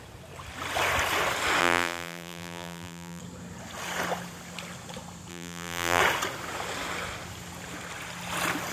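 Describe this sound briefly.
Small waves lapping on a sandy lake shore.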